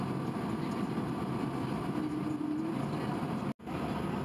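Steady cabin roar of an Airbus A220-300 on approach, heard from a window seat over the wing: the Pratt & Whitney PW1500G geared turbofans and the airflow make a dense, low-heavy rush. The sound cuts out for a split second near the end.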